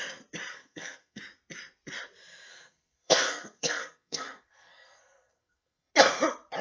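A woman coughing in hacking bouts into a tissue: a quick run of short coughs, then louder coughs about three seconds in and again near the end. It is a chest cough from a lung infection whose phlegm, she says, won't come up despite prescription cough medicine.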